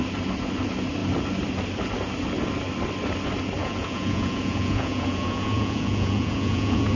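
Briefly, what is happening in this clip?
Motorboat engine running steadily at towing speed, with water rushing in the churning wake behind the stern.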